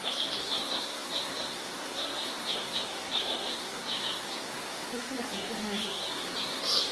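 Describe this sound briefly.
Baby chicks peeping.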